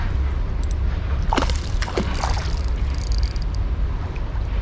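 A hooked smallmouth bass splashing at the surface of the creek as it fights the line, with a few splashes about one and a half to two and a half seconds in, over a steady low rumble.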